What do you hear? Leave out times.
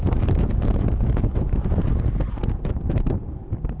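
Mazda MX-5 race car's four-cylinder engine running hard, heard from inside the open cockpit with heavy wind buffeting on the microphone.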